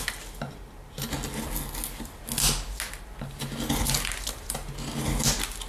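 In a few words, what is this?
carving knife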